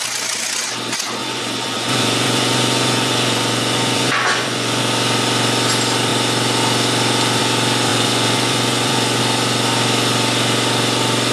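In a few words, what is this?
air compressor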